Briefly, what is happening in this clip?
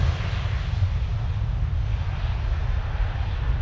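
Boeing 737-800's CFM56 jet engines running at takeoff thrust as the airliner rolls past and climbs away.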